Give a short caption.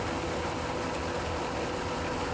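Steady low background hum with a few faint, short clicks scattered through, from a laptop touchpad being clicked.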